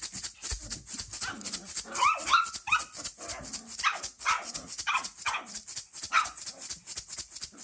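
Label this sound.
dog and maracas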